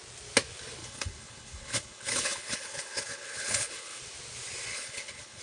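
Small cardboard box being worked open by hand: a sharp click under a second in, then scraping and rustling of cardboard and packing tape for a couple of seconds.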